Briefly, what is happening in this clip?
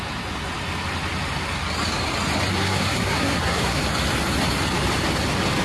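The yacht's 800-horsepower MAN marine diesel engines running loud through an open engine hatch.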